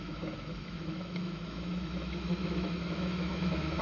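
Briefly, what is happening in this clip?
A 4x4's engine labouring at low speed through mud and ruts.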